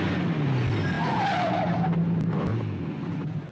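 Lamborghini Miura P400 SV's V12 engine revving hard, its pitch wavering, with tyres squealing for a moment in the middle. The sound cuts off abruptly near the end.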